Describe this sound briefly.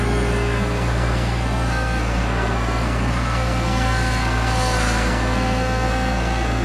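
Gehl 6625 skid steer engine running steadily, with a whine that rises and falls in pitch over it and a few short hissing bursts. The owner suspects the whine comes from the hydraulic pump.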